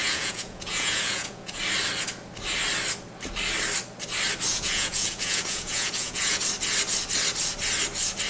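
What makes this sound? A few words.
sandpaper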